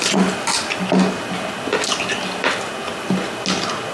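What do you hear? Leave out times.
Close-miked chewing and mouth smacking of two people eating by hand, with many sharp, wet clicks at irregular intervals.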